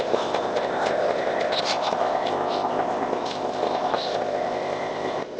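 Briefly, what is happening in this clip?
Open off-road buggy's engine running steadily while driving, mixed with wind noise in the open cab.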